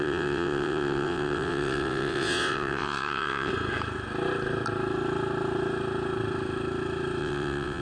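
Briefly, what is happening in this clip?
An ATV engine runs under throttle on a rough dirt trail.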